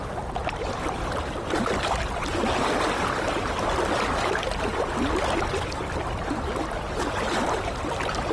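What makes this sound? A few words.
stream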